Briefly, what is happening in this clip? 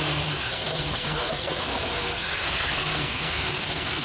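Handheld angle grinder grinding the ends of stainless steel bars.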